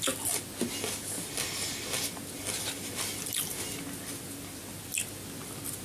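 Close-miked eating sounds of a person chewing soft food, with several sharp, wet mouth clicks and smacks scattered through it, the loudest about a third of a second in.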